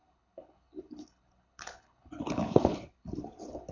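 A cardboard box being opened by hand. A few light clicks and scrapes come first, then a sharp rip near the middle, followed by about a second of tearing and rustling of cardboard, tape and paper.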